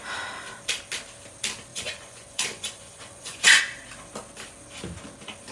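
Playing cards being handled on a table: a scatter of soft clicks and brief slides, with one much louder sharp snap a little past the middle.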